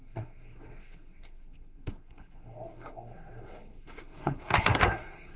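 Clear plastic cup and plastic enclosure being handled: a few light knocks and scrapes, then a louder clatter of plastic about four and a half seconds in as the cup is set down over the substrate.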